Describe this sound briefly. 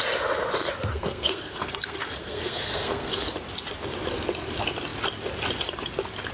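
Close-up wet eating sounds of bulgogi hotpot: slurping of broth and glass noodles and chewing, with short clicks of utensils.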